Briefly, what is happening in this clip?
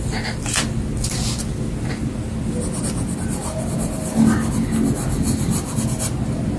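Graphite pencil scratching faintly on sketchbook paper in short strokes.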